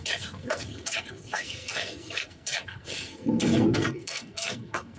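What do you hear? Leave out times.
Metal spatula scraping and clinking against a metal wok (kadhai) while stirring sliced tendli (ivy gourd) and potato, a quick irregular run of clicks.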